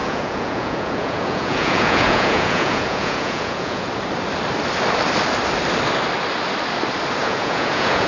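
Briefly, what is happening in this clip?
Ocean waves breaking and washing up the shore, a continuous rushing that swells and ebbs.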